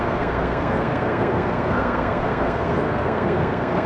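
Steady city street noise, a constant rumble of traffic between buildings, with a faint brief high tone about two seconds in.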